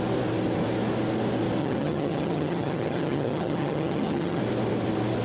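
Steady background hum and hiss, even throughout, with a faint low constant tone and no distinct events.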